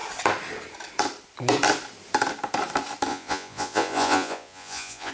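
Hollow-core PVC nano wall panels being handled and fitted together at their tongue-and-groove joint: a run of irregular plastic clicks, knocks and scrapes that thins out near the end.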